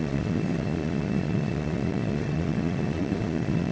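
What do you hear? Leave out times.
Steady cabin noise inside a Boeing 787-9 on descent: a low, even rumble of airflow and its Rolls-Royce Trent 1000 engines, with a faint steady high tone above it.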